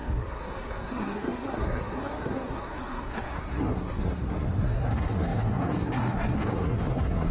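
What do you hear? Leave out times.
A snowboard sliding and scraping over snow, mixed with wind buffeting the microphone.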